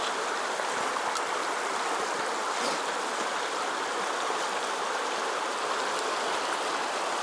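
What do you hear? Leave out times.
Shallow, rocky river riffle running steadily over stones, an even rushing of water.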